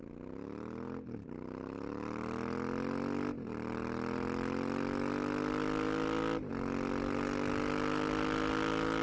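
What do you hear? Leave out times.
Honda Africa Twin 1100's parallel-twin engine accelerating hard through the gears.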